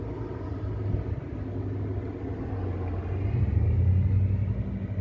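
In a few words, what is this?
vehicle engine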